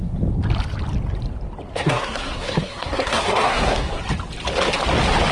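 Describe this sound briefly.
Wind gusting across the microphone over water sloshing around a small boat, with a few short knocks.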